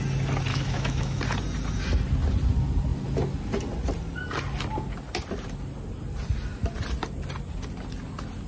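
Dry pieces of split firewood clattering and knocking against one another as they are picked up and stacked on a woodpile, in scattered sharp knocks.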